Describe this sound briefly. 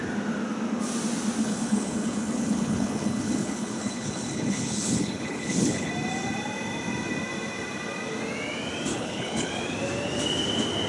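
A JR West 223 series electric train pulls out of the station.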